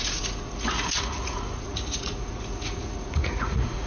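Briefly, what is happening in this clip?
Crinkling, papery rustling and tearing with scattered light knocks and ticks, from vegetables being handled and prepared on a kitchen counter.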